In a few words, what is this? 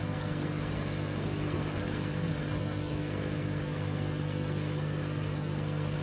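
aquarium pump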